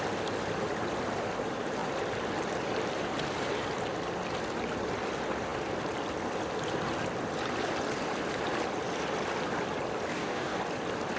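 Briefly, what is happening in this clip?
Steady rushing water.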